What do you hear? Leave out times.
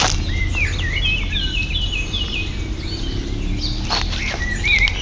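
Several birds chirping and singing in woodland, over footsteps on a dry, leaf-strewn dirt trail.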